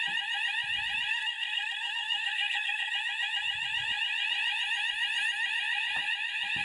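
Fire alarm sounders of a Hochiki ESP addressable fire alarm system sounding continuously, a loud, steady alarm tone with a fast repeating sweep: the system is in full alarm after a smoke detector test.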